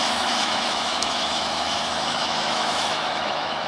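Distant heavy truck engine working up a highway grade under load: a steady, even drone with a hiss.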